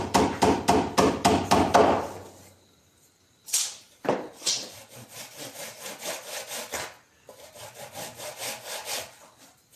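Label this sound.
handsaw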